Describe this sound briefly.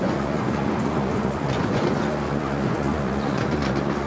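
Riding in an open carriage of a 15-inch gauge miniature railway train: a steady rumble of wheels on the track, with irregular clicks over the rail joints.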